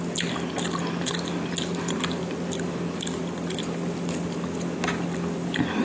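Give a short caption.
A person quietly chewing a mouthful of rice and fried tempe, with faint wet clicks of the lips and mouth picked up close by a lapel microphone over a steady low hum.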